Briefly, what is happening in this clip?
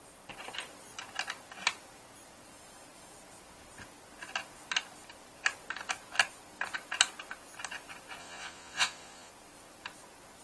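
Irregular light metallic clicks and taps as a small spanner and pliers work on the antenna connector nut in a plastic drone remote-controller shell, tightening the nut.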